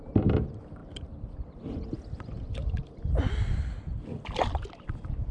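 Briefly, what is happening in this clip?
A few knocks and rustles of handling in a plastic kayak as a largemouth bass is unhooked.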